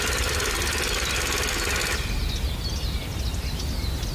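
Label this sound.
static noise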